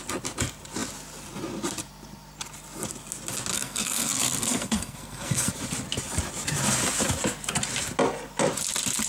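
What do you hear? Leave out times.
Cardboard shipping box being opened by hand: fingers scratching and tapping on the cardboard.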